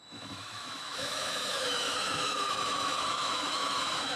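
Cordless drill driving a screw through carpet into a plywood floor. The motor builds up over about the first second, then runs steadily under load with a thin high whine, pulling the screw in tight.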